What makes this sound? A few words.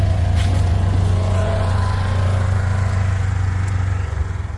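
utility vehicle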